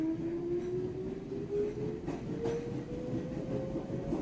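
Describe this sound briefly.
Electric train's traction motor whining as the train accelerates, one tone rising steadily in pitch, over the rumble of the running car. A few sharp clicks from the wheels crossing rail joints.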